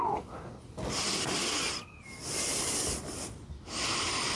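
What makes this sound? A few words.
breathing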